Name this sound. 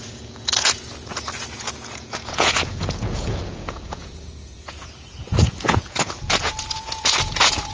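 footsteps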